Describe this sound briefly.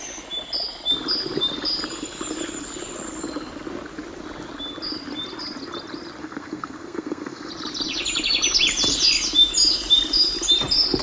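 Birds chirping and singing in short repeated phrases.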